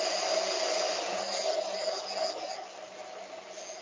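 Braun immersion (stick) blender running steadily in a tall plastic jug of liquid, dropping noticeably in level a little under three seconds in.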